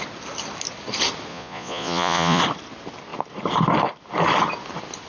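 A climber's forceful grunts and hard exhalations of effort, coming in short bursts as he pulls through moves, the longest and loudest about two seconds in.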